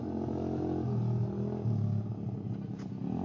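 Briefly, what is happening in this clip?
125cc pit bike's single-cylinder four-stroke engine starting up and idling steadily.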